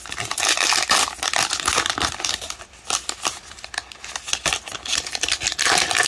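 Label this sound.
foil wrapper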